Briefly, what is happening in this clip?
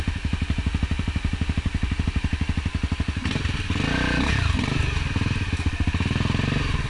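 Enduro dirt bike engine being ridden.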